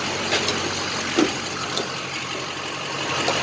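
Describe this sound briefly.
Gas pump nozzle clicking a few times as it is handled in the truck's filler neck.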